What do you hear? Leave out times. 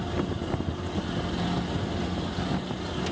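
Engine running and tyres rolling over a gravel track, heard from inside a moving off-road vehicle's cab; the engine note shifts in pitch now and then.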